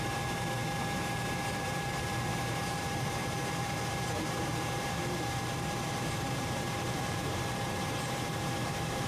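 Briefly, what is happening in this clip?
FLSun Q5 delta 3D printer running a print.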